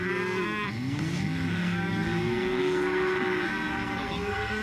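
Young cattle bawling, several faint drawn-out calls overlapping, each rising and falling in pitch.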